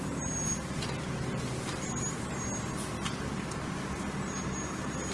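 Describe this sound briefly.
Truck-mounted leaf vacuum running, its wide hose nozzle sucking up a curbside pile of dry leaves: a steady loud rush of air over the truck's engine drone, with a few sharp clicks.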